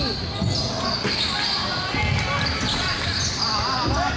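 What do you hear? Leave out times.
Basketball game in a gym: a ball dribbling and sneakers squeaking on the court, under steady crowd chatter and shouts in the echoing hall.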